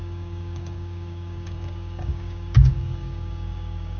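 A few soft computer keyboard keystrokes, with one much louder knock about three seconds in, over a steady low electrical hum.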